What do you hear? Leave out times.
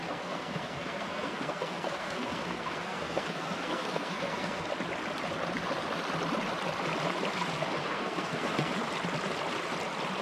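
Small rocky creek running over stones.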